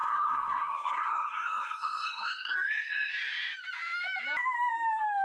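A boy's long, high-pitched scream that starts suddenly, wavers and rises a little in the middle, then breaks off and gives way to a shorter scream that falls in pitch near the end.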